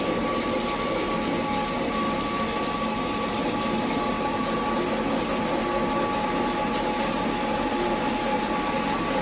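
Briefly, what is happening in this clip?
Small flat-die feed pellet mill running steadily under load, driven by an electric motor and chain drive, as pellets drop out onto a belt conveyor. A continuous mechanical rattle with two steady high whining tones over it.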